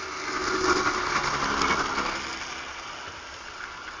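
H0-scale model train (BN F45 diesel locomotives pulling freight cars) passing fast, close by. The motor and wheel noise swells as the locomotives go by and eases back after about two seconds, while the cars' wheels click and rattle over the track.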